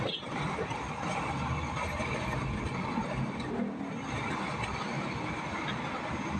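Homemade pressurized blowtorch burner running with a steady rushing noise.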